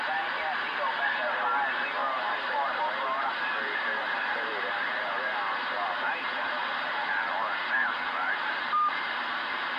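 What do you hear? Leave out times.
Galaxy DX2517 CB radio receiving channel 38 lower sideband: several garbled, warbling sideband voices talking over one another through static, with a steady whistle under them. It is the sound of an overcrowded call channel where nobody can be understood.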